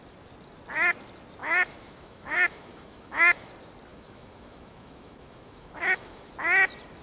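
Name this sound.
duck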